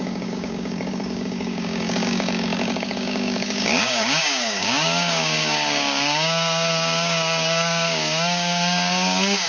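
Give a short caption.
Two-stroke chainsaw cutting into a pollarded willow.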